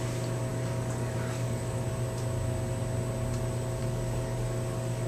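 Steady low electrical hum and room noise, with a few faint light ticks from a small screwdriver working the tiny set-collar screws on an RC helicopter's tail.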